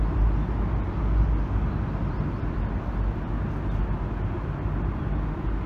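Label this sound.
bell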